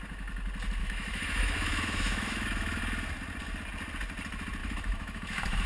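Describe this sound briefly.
Adventure motorcycle engine running as it picks along a rocky trail, its note rising and falling in several swells, with tyres crunching and the bike clattering over loose rock.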